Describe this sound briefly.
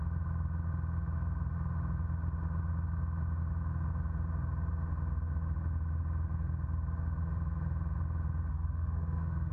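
Single-engine light aircraft's piston engine and propeller heard from inside the cockpit in cruise: a loud, steady, unchanging drone.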